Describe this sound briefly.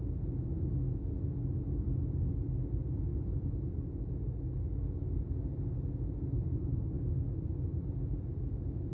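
Steady on-board road noise of a vehicle travelling along a highway: a continuous low rumble of engine, tyres and wind.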